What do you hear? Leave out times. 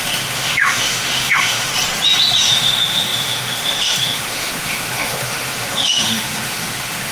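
Riverside ambience: river water trickling steadily, with songbirds chirping.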